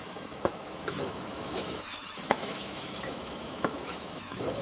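Chopped tomatoes and onions sizzling in hot oil in a kadai while a spatula stirs and scrapes through them, with a few sharp clicks as the spatula knocks against the pan.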